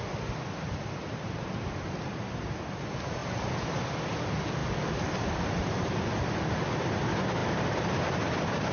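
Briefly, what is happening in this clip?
Steady rain ambience.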